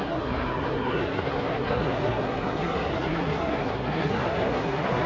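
Distant roar of a jet airliner striking a skyscraper and the fireball that follows, a loud, steady, even rumble that eases near the end.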